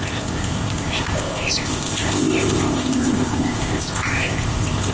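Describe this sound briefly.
House crows pecking at grain in a clay bowl and on concrete: scattered sharp taps, with short faint bird chirps and a few faint low calls behind them.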